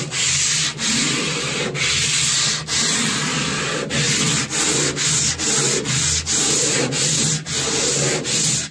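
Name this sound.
hand sanding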